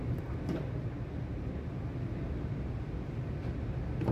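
Cabin noise of a straddle-type monorail car, a steady low rumble as the train pulls into a station. There is a faint click under a second in and a short, louder knock near the end.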